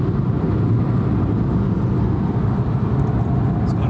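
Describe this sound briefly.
Steady road and engine noise of a Chevrolet Spark cruising at highway speed, heard inside the cabin as a continuous low rumble, with voices now and then.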